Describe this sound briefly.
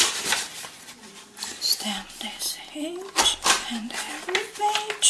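Sheets of paper rustling and flipping as documents are leafed through and handled, with soft, indistinct murmuring now and then.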